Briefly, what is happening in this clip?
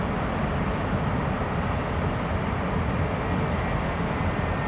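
Ferry Mecklenburg-Vorpommern's engines and propellers running as it berths stern-first, a steady drone with churning propeller wash and a faint high whine.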